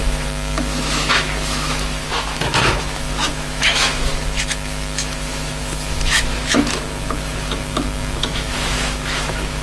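Steady low hum of workshop machinery, with a few light knocks and rubs of tools being handled at the lathe as a bowl's wall thickness is checked; the sharpest knock comes about two and a half seconds in.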